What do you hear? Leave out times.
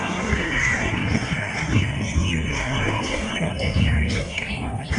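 Bird chirping.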